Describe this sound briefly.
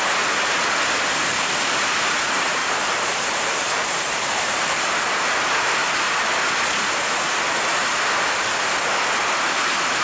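Freefall wind rushing over the camera's microphone during a skydive.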